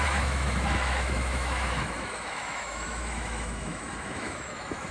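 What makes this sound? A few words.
wheel loader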